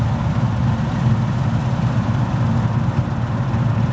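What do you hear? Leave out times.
Claas Lexion combine harvester running while it cuts and threshes wheat, a steady heavy roar.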